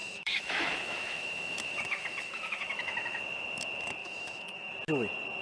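A steady high-pitched tone runs throughout. A short rush of noise comes about half a second in, a quick series of short descending chirps follows around two to three seconds, and a man's voice is heard briefly near the end.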